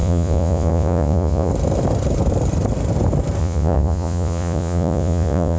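Steady wind rushing over the microphone of a moving motorbike, mixed with the bike's engine and road noise.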